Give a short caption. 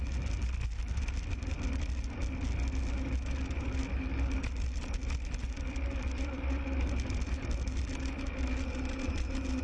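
Steady wind rumble on the microphone over a constant motor drone from a vehicle moving at an even speed along a road. A faint higher whine sits above the low hum.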